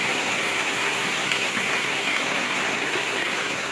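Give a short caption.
Steady rain falling, mixed with muddy floodwater rushing and churning through a concrete feeder channel.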